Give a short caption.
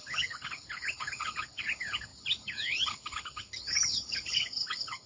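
Olive-winged bulbuls calling: a dense run of rapid chattering chirps.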